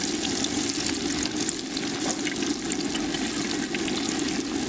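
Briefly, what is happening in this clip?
Batter-coated beef pieces deep-frying in hot oil in a wide aluminium pan: a steady, dense sizzle with constant fine crackling as more pieces are dropped in one by one.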